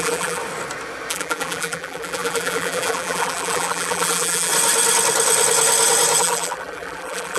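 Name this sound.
wood lathe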